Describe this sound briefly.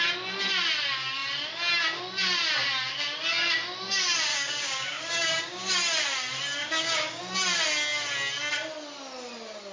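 Electric hand planer running while cutting along a wooden board, its motor whine wavering up and down in pitch as the blades bite and ease off.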